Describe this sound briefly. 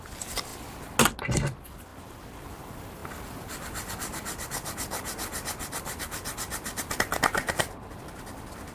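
A plastic stick scraping and crushing pressed eyeshadow in a compact: a dry, crumbly scratching.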